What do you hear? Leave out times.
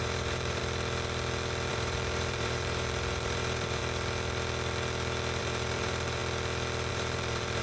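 Compressor nebulizer running steadily: an unchanging electric buzz from its piston compressor, with the hiss of air through the nebulizer.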